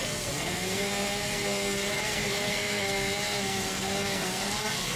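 A house fire burning with a steady rushing noise, over which a single held, slightly wavering tone sounds for about five seconds and then stops near the end.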